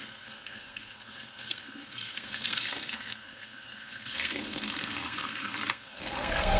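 Bathroom sink tap running, water splashing over hands being washed under the stream. Near the end a louder, low swell builds up and cuts off abruptly.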